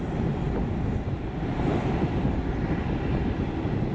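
Jet engines of a McDonnell Douglas MD-11F trijet freighter climbing away after takeoff, heard as a steady low rumble.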